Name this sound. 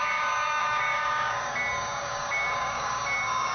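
crossing bell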